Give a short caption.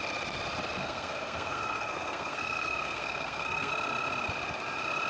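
Janome 6000 computerized sewing machine running continuously at speed, stitching a programmed decorative line (the "machhi kanta" fish-bone pattern). There is a steady motor whine over a fast, even patter of needle strokes.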